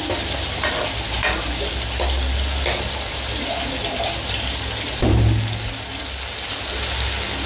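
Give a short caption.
Tomato, spice and yogurt masala sizzling in a metal kadai as a spatula stirs and scrapes it.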